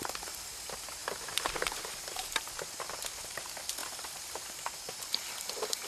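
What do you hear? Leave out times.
Irregular small clicks and taps of plastic fuel fittings, a jerry-can cap connector and a syringe, being handled and pushed together, over a steady faint hiss.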